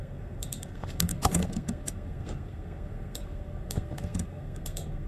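Computer keyboard typing: irregular, sharp key clicks starting about half a second in and running on until near the end, over a low steady hum.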